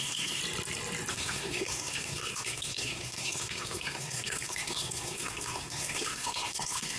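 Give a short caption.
Indoor tabletop waterfall fountain running: a thin stream of water spills from its spout and splashes steadily into the basin below.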